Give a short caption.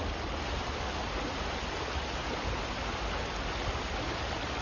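Shallow stream running over rocks: a steady rush of flowing water.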